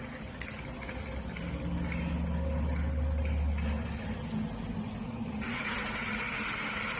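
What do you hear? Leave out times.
Rows of playing cards standing on edge toppling one after another like dominoes on a hard tiled floor: a fast, continuous clattering rattle of card against card.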